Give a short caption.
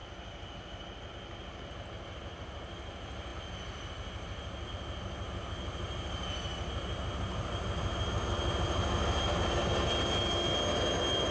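TEP70K diesel passenger locomotive approaching and passing with its train.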